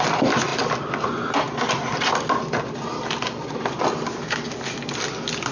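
Hands handling a fuel pump's parts and packaging, making irregular clicks, taps and light rustling.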